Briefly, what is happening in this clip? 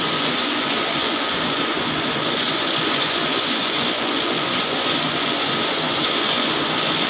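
Chicken pieces sizzling in oil on a hot grill pan, a steady hiss.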